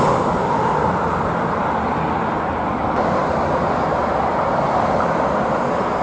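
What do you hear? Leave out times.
Steady distant vehicle rumble.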